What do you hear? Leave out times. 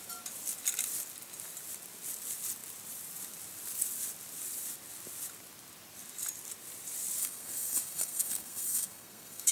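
Folding metal camp frame being unpacked and set up: its metal tubes clink and knock against each other, along with rustling of a bag and fabric.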